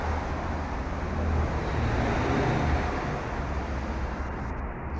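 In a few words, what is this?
background rumble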